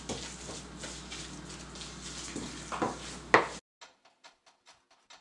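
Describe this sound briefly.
Wooden spoon stirring and scraping a thick grated-yuca batter in a stainless steel bowl.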